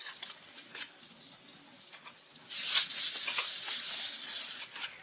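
Ghee tempering of ginger, pepper, cumin and cashews scraped from a small pan into cooked pongal with a metal spoon. The spoon clicks against the pan, then from about halfway through a sizzling hiss sounds as the hot ghee meets the moist rice and dal. Faint short high chirps repeat in the background.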